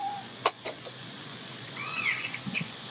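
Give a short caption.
Macaque monkeys giving short high squeaks and arched, chirping calls.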